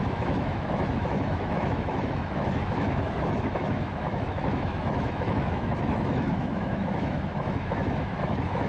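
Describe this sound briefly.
Indian Railways express passenger coaches rushing past close by at speed.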